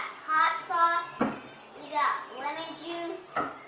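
A young child speaking in short, high-pitched phrases, with two brief knocks, one about one and a half seconds in and one near the end.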